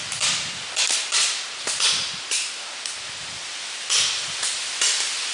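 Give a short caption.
Paintball markers firing in an exchange of shots.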